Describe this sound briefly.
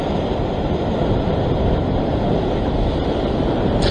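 Wind buffeting the microphone over the steady wash of sea swell breaking against the rocks below, a continuous low rumbling hiss.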